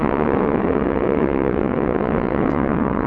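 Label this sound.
jet engine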